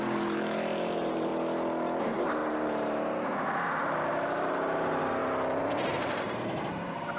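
Muscle car engine revving hard at full throttle as the car slides out, followed by a sharp crash of impact about five and a half seconds in as the car hits the verge.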